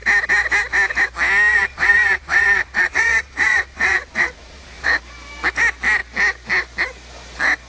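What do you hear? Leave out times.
A hand-blown duck call worked by an expert caller in runs of quacks and fast chattering notes, imitating a bunch of ducks. The notes come in strings with short breaks between them.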